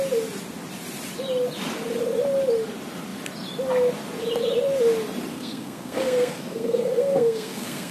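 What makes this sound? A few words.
dove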